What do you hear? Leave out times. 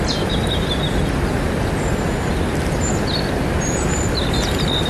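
Steady flow of a shallow river over cobbles, an even rush of water, with small birds chirping briefly and often.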